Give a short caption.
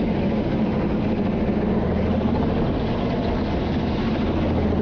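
Kamov Ka-32 helicopter overhead, its coaxial contra-rotating rotors and twin turboshaft engines making a loud, steady drone with deep, even low tones.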